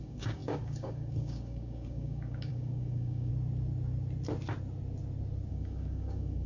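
Sharp clicks and knocks from handling a spinning reel and its spools: a few clicks in the first second and a half, then a pair about four and a half seconds in, over a steady low hum.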